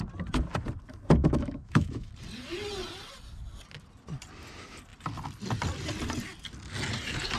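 Irregular clicks and knocks of gear being handled, loudest around one and a half seconds in.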